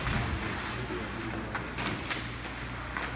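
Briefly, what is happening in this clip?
Ice hockey play in a rink: skates scraping the ice and several sharp clacks of sticks and puck.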